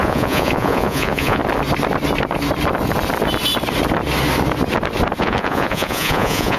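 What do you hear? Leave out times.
Wind buffeting the microphone over the rumble of a moving vehicle, recorded at its open window.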